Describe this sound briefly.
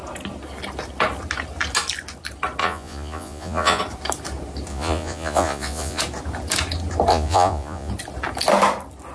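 Close-miked eating of ramyeon noodles and kimchi: chewing and mouth sounds, with chopsticks and a wooden spoon clicking against ceramic bowls. A few sharper clinks stand out, over a steady low hum.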